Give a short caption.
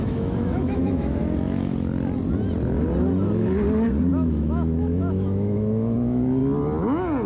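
Motorcycle engines revving and riding past, their pitch rising and falling over and over.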